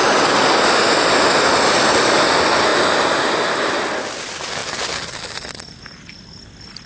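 Ground fountain firework spraying sparks with a steady, loud hiss that fades away from about four seconds in as the fountain burns out.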